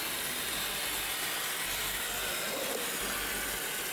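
Radio-controlled model tracked tractor running over steady exhibition-hall noise, with one sharp click about three seconds in.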